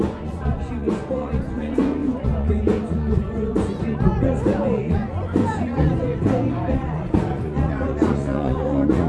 neoscenes: at the Buffalo Rose
CO, USA